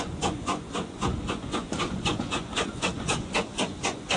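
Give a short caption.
Steam locomotive working hard at the head of a passenger train.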